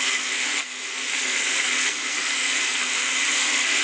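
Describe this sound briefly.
Countertop blender running at full speed, blending a thick shake of milk, ice cream and carrots with three ice cubes just added. The steady motor noise dips briefly and climbs back several times.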